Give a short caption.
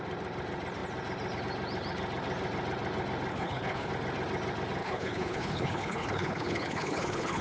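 Tractor engine sound starting abruptly and running steadily at an even speed, with a few faint bird chirps over it.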